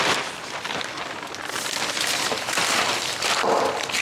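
Spray paint hissing out in several short bursts as a plate is painted, with a sharp click a little after three seconds in.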